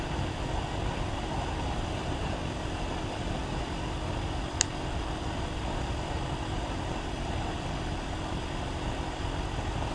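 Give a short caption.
Enduro motorcycle engine running steadily at cruising speed, heard from the bike with wind rumble on the microphone.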